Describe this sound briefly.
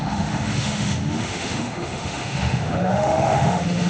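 Many full-size demolition derby cars' engines revving hard at once, loud and continuous, with pitch rising and falling as drivers floor them, and scattered sharp crashes of the cars ramming into each other.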